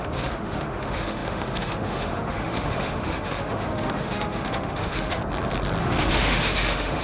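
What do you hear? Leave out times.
Wind rushing over the microphone and road noise from a bicycle ride, a steady rumbling hiss.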